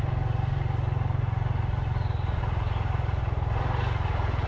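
Motorbike engine running steadily while riding, a continuous low rumble.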